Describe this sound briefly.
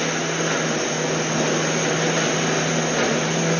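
Silver Crest SC-1589 blender motor running at full power on the pulse button, its blades crushing hard tiger nuts and coconut in water.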